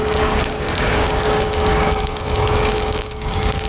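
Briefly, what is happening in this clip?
Dry ditch grass and brush crackling as it burns, with many small pops over a low rumble and a steady hum.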